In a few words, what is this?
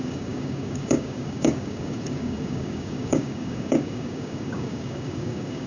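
button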